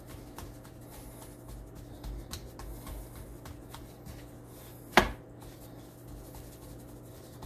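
Fingertips pressing and patting pizza dough on a floured wooden cutting board: soft, irregular dabs and taps over a steady low hum. A single sharp knock a little past the middle stands out above the rest.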